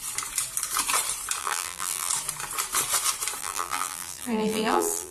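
A small deck of oracle cards being shuffled by hand: a fast, continuous run of card clicks and slides. A short vocal sound comes near the end.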